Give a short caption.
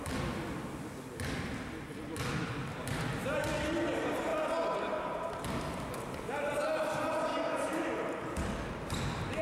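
Basketball being dribbled and bouncing on a sports-hall court during a game, with players' shouts ringing out in the echoing hall several times.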